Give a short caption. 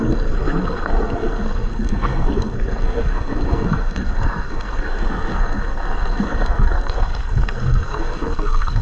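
Muffled underwater gurgling and water noise picked up through a GoPro's waterproof housing.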